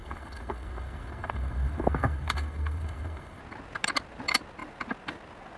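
Light clicks and clinks of a metal live-centre fixture being set and adjusted on a cast-iron drill press table, with a wrench being handled. There is a faint low rumble at first, then a few sharper ticks about three and a half seconds in.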